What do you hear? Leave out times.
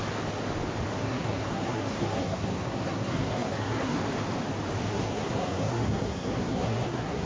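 Ocean surf breaking and washing over a rocky shore: a steady, loud rush of water.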